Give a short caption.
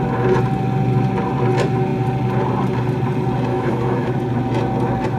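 Stepper motor turning a ball screw and driving the carriage along linear guide rails: a steady machine whine over a low hum.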